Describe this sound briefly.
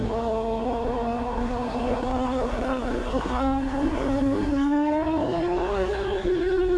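Kawasaki Ninja ZX-6R's inline-four engine running under way, its pitch rising and falling as the throttle is opened and eased off.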